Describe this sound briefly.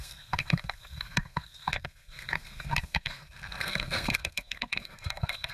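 Scott Genius 740 mountain bike riding a rough dirt trail: a steady low rumble of tyres on the ground under dense, irregular clicks and knocks as the bike jolts over bumps.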